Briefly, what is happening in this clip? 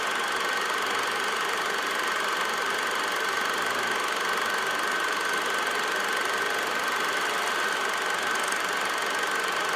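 Steady mechanical running noise: an even hiss with a constant high whine, unchanged throughout.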